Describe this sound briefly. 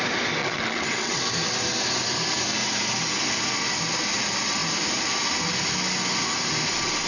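Circular vibrating sieve sorting processed tea, running with a loud, steady mechanical din.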